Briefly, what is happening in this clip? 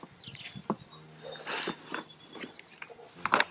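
Evenflo SensorSafe infant car seat being lowered onto its stroller and locked in: a series of plastic clicks and knocks with handling rustle.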